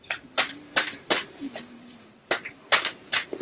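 Tarot cards being handled on a table, a string of soft, irregular clicks and taps.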